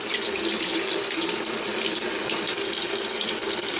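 Water tap running steadily into a bathroom sink.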